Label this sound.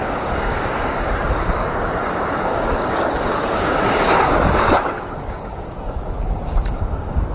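sea water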